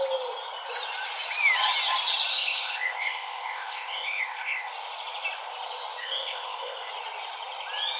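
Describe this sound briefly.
Several songbirds singing and chirping at once, with overlapping trills and high chirps.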